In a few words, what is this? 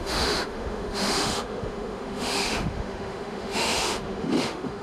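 blowing air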